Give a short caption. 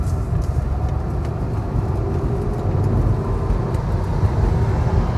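Low, steady rumble inside a Lada Vesta's cabin as the car drives through a thunderstorm, with scattered ticks of raindrops on the body.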